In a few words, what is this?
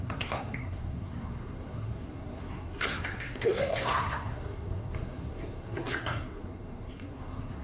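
water splashing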